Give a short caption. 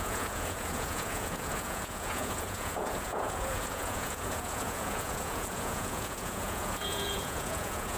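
Heavy rain falling steadily on a flooded street and pavement, an even hiss throughout.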